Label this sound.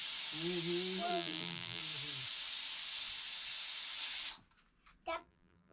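hiss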